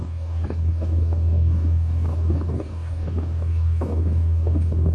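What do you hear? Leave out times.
Wind rumbling on the microphone aboard a moving boat.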